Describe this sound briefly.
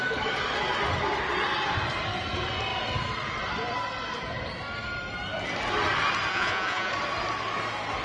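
A basketball bouncing on a gym's hardwood court during live play, under the steady noise of a crowd's voices and shouts echoing in the hall, which swells now and then.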